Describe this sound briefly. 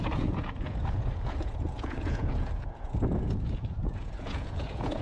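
Mountain bike riding down rocky single track: tyres rolling and crunching over rock with a steady clatter of chain and bike parts, under a heavy rumble of wind on the microphone.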